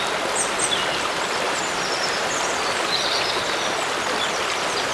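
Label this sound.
birds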